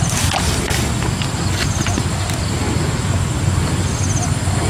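Bare hands digging in wet mud: a few short wet slaps and squelches about half a second to a second in, the sharpest near one second, then faint scattered ticks over a steady low background hum.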